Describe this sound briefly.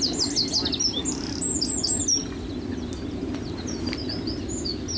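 Small bird singing a quick series of high chirping notes, over a steady low background rush.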